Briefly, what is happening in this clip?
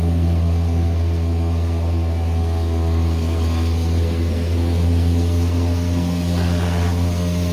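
A 4 hp two-stroke Yamaha outboard on a kayak running at high speed with a steady, even engine note over the rush of the wake.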